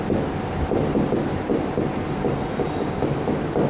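Plastic stylus tip tapping and scratching on an interactive touchscreen board as words are written, a few faint, irregular taps a second.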